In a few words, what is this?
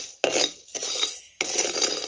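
spatula on wok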